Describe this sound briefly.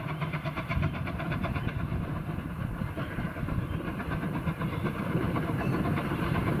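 Narrow-gauge steam locomotive hauling a train of coaches, running steadily with no break.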